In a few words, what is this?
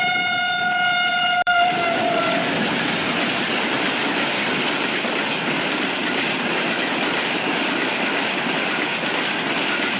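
passenger train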